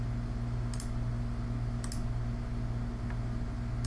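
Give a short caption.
Computer mouse clicking.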